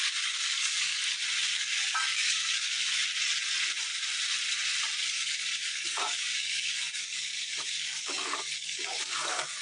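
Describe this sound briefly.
Steady hiss of falling rain.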